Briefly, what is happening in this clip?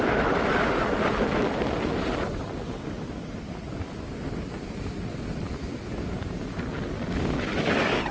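Wind blowing across the phone's microphone over the wash of ocean surf breaking below.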